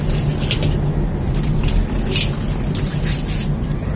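Wet dirt-and-cement lumps crumbled by hand into a metal basin of water: soft squishing, with a few short splashes and patters of falling bits, the sharpest at the start and about two and a half seconds in.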